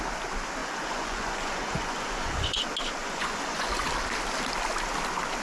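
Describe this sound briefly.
Shallow creek riffle flowing steadily, a constant rush of moving water.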